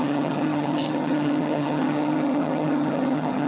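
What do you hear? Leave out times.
CNC router spindle running at one steady pitch together with its dust-extraction vacuum while cutting and engraving a fascia panel. A few brief hissy bursts come and go over the steady sound.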